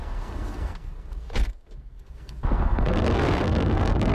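A car door shuts with one sharp thud about one and a half seconds in. After a short hush comes loud wind buffeting the microphone in a Ford Mustang convertible driving with the top down, with a low rumble underneath.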